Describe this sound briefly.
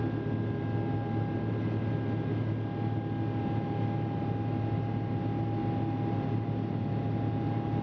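Boeing 777-300 jet engine and airflow heard inside the cabin beside the engine during the climb after takeoff: a loud, steady drone with a low hum and a constant high whine running through it.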